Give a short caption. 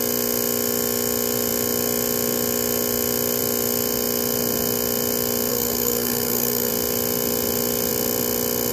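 Steady electrical hum made of several constant tones, the strongest low and mid-pitched, with no change in level.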